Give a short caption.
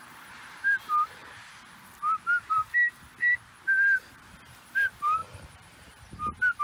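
Whistling: a long string of short, high whistled notes and little glides at an uneven pace.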